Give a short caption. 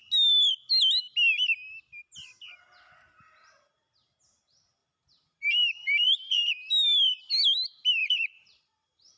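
Oriental magpie-robin (kacer) singing.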